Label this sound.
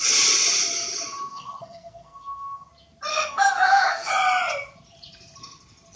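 rooster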